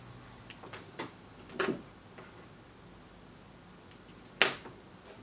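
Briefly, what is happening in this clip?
Sharp metallic clicks and knocks of handling at a workbench: a small circuit board being unclipped from a metal helping-hands clamp and tools being moved.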